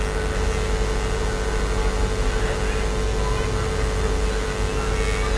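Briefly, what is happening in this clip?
Steady droning hum on one pitch over a low rumble, with a few faint higher chirps.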